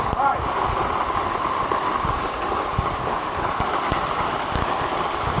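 Steady rushing of a small forest waterfall, with scattered low bumps on the microphone.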